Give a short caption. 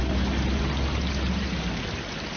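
Shallow stream running over a low weir: steady babbling flow of water.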